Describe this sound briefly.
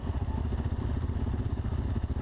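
TGB 425 quad's single-cylinder four-stroke engine running as it is ridden, revs rising and falling with the throttle.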